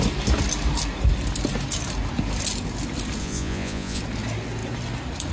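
Footsteps and handling noise of someone walking, with irregular light clicks and small rattles throughout.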